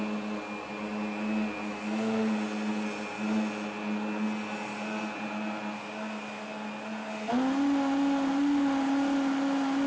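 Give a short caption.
Electric blender motor running steadily at one speed.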